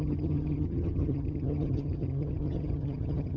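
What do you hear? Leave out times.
A loud, steady, deep rumble with a low hum held under it, without letup or change.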